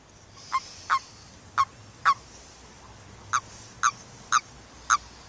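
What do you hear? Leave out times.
Common toads in a mating ball giving short, sharp croaks, twelve in all: two pairs.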